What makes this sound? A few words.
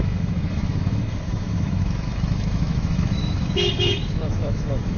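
motorcycle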